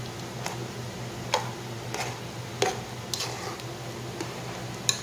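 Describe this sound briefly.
Thick peanut kare-kare sauce simmering in a pot, with short, irregular pops of bubbles breaking at the surface over a low steady hum.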